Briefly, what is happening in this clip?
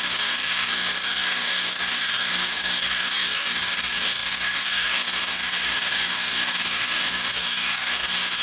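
DeWalt DCF890 20V MAX XR cordless impact wrench hammering continuously and evenly, driving a 6-inch lag screw into wood through a quarter-inch hex anvil and extension. The tool is working hard against the long lag.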